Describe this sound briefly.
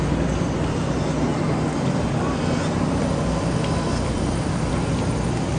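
A steady low engine hum under an even wash of outdoor noise, with no breaks or changes.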